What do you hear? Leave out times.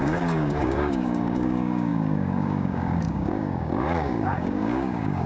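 Motocross bike engine revving hard, its pitch climbing and dropping again and again as the rider works the throttle and gears.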